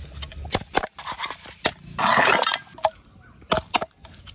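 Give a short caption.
Chicken being chopped on a cutting board.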